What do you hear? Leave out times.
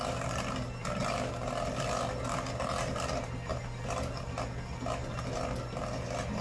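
Electric hand mixer running on low, its beaters creaming butter in a stainless steel bowl: a steady motor hum with the beaters rattling and scraping against the bowl.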